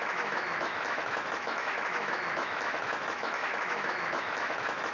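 Spectators in a sports hall applauding, a dense, steady patter of many hands clapping.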